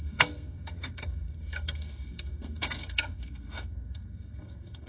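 Sharp metallic clicks and taps as a flathead screwdriver pops the throttle-cable linkage off a golf-cart carburetor and fingers handle the small parts, with the loudest click about half a second in. A steady low hum runs underneath.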